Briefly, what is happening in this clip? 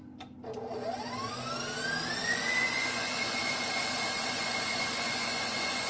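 KitchenAid Professional HD stand mixer driving the pasta press attachment.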